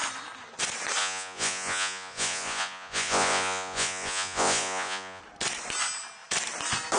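AK-pattern rifle fired in single shots, about a dozen at an irregular pace of roughly one to one and a half a second. Each shot has a short metallic ringing tail.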